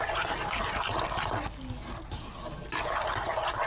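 Metal spoon stirring flour into yeasted water in an enamel bowl: wet scraping strokes with sharp clinks of the spoon against the bowl, briefly quieter a little past the middle.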